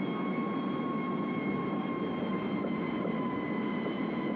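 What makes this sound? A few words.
street ambience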